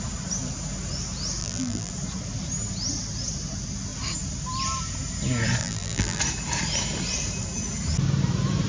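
Outdoor ambience of small birds chirping: short high sweeping chirps repeat every second or so over a steady low hum, and the hum grows louder near the end. A few brief arched squeaks are heard about halfway and again near the end.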